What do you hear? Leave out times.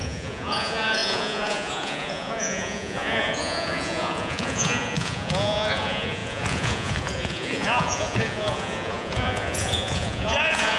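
Indoor soccer being played on a wooden hall floor: the ball is struck and bounces with sharp knocks, shoes give short high squeaks, and players shout to each other several times.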